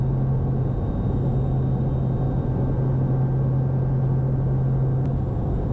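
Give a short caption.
Cabin noise of a Dornier 228 in flight: the loud, steady drone of its twin Garrett TPE331 turboprop engines and propellers, with a strong low hum held at one pitch.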